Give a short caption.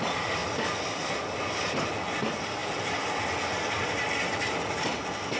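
Narrow-gauge steam train running past with a steady steam hiss.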